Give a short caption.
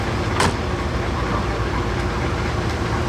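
Steady low rumble of idling diesel engines.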